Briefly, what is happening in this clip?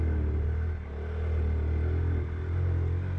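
Honda C90's small single-cylinder four-stroke engine running under load on a loose gravel track, struggling for power.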